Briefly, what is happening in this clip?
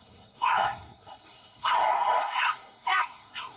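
Beagles baying in the distance while running a rabbit: about four bursts of hound voice, the last a long drawn-out bawl. A steady high insect buzz sits underneath.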